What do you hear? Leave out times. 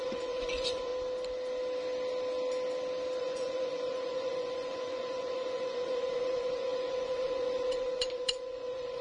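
Hammer strikes on steel, typical of a chipping hammer knocking slag off a stick weld on square tube. A steady electrical hum runs throughout.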